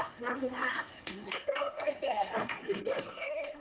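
Several sharp hand claps, unevenly spaced, mixed with lively talk and a drawn-out vocal exclamation near the end.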